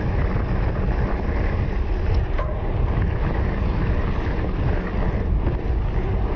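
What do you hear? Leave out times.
Wind buffeting an action camera's microphone on a moving mountain bike, a loud steady rush mixed with the rumble of the ride.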